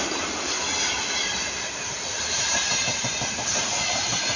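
Container flat wagons of a freight train rolling past on the track: a steady rumble of wheels on the rails with many short, irregular knocks.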